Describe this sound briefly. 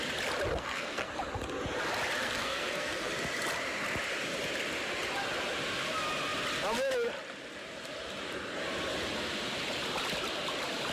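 Water splashing and sloshing close against a phone's microphone held at the water's surface, with voices in the background.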